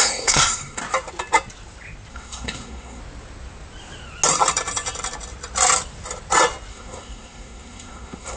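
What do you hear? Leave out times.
Stainless steel bowls and a spoon clanking and clinking irregularly as a small child bangs and handles them, some knocks leaving a brief metallic ring.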